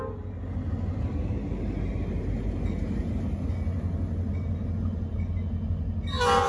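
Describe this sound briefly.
Norfolk Southern diesel locomotive running past close by.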